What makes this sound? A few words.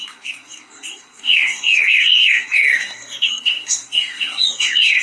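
songbird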